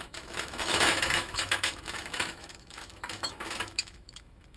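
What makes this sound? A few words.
chain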